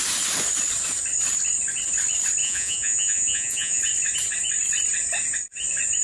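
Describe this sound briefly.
A chorus of insects in riverside forest: a steady high buzz.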